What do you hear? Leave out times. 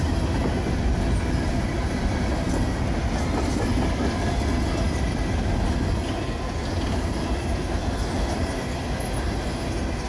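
Empty CSX coal cars rolling past, a steady rumble of steel wheels on rail that holds at the same level throughout.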